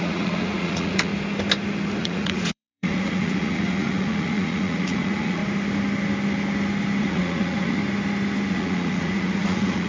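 Steady cabin hum inside a Boeing 737-800 on the ground: the air-conditioning rushes evenly under a low steady drone, with a few faint clicks. It cuts out briefly a little before three seconds in.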